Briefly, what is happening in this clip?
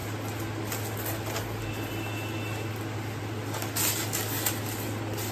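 Cardboard box flaps and white packing paper being handled and rustled as a shipping parcel is opened.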